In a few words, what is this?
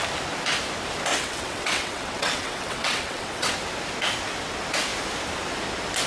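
knocking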